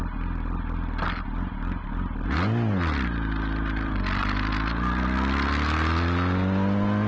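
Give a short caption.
Yamaha R1 (RN19) 998 cc inline-four with an Akrapovic silencer and no catalytic converter, idling steadily.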